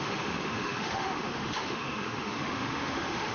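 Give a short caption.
Diesel automated side-loader garbage truck running under load as its hydraulic arm works a trash cart, with steady whining tones over the engine and a few sharp knocks.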